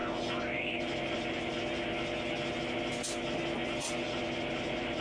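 Steady mechanical workshop hum made of several low steady tones, with a few short squeaks near the start and two sharp clicks about three and four seconds in as the concrete press is handled.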